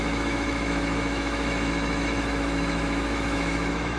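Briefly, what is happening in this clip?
John Deere 310D backhoe loader's four-cylinder turbo diesel running steadily as the backhoe boom is worked.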